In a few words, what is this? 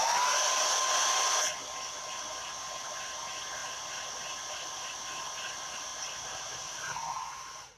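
hair dryer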